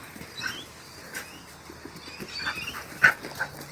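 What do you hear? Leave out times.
A dog at play: scattered short dog noises and scuffles.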